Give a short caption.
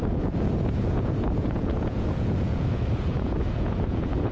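Heavy wind noise on the microphone of a camera riding on a motor scooter at road speed, with the scooter's engine and tyre noise underneath. Steady throughout.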